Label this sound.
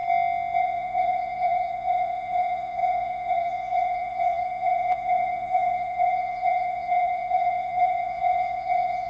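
level crossing bell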